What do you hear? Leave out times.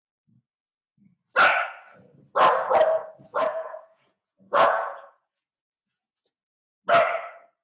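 A dog barking.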